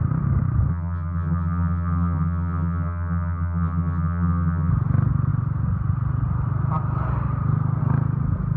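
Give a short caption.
Motorcycle engine running steadily at road speed, heard from the rider's own bike, with road and wind noise.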